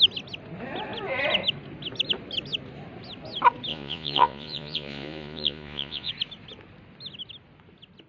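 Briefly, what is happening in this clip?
A flock of baby chicks peeping, many short high chirps in quick succession, with a mother hen clucking a few times among them.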